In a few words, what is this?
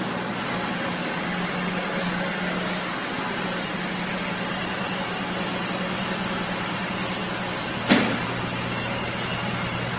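machine hum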